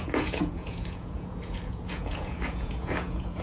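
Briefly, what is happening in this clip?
Close-miked chewing of a mouthful of rice and chicken curry, with many short, irregular wet clicks and smacks.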